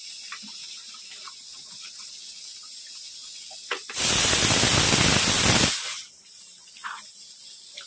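A sudden loud, even hiss lasting under two seconds about halfway through, with a few faint clicks before and after it.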